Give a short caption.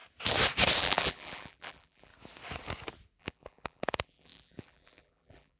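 Handling noise from a phone being repositioned with socked feet: fabric rubbing and scraping right against the microphone, with scattered clicks and knocks.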